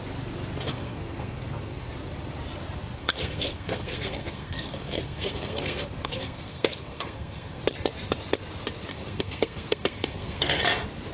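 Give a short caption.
Flat rice noodles sizzling in a wok while a metal spatula stirs and scrapes through them.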